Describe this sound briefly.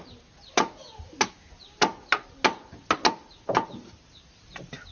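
Hand wood carving: a metal hammer striking the wooden handle of a chisel driven into a block of wood.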